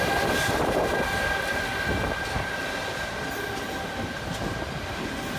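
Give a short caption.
Electric locomotive hauling a freight train past at close range.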